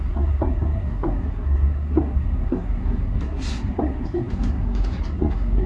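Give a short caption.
Dry-erase marker writing on a whiteboard.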